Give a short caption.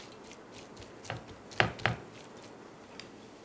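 A spoon clinking against a brass bowl while mixing rice with seasoned vegetables.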